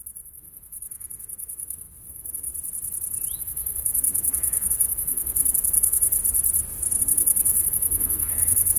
Mont-Saint-Guibert, Belgique - Criquets
Criquets in an orchard, in a very quiet landscape.
Mont-Saint-Guibert, Belgium, 14 August 2016, ~20:00